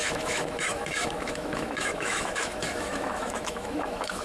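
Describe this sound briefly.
Eating sounds: wet chewing and lip smacking, with fingers squishing and mixing rice and oily curry on a plate, in many short irregular clicks and crackles.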